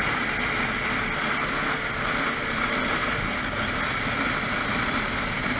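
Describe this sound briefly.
Motorbike engine idling steadily while stopped at a junction, with a background hum of city traffic.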